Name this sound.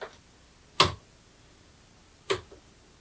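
laptop keyboard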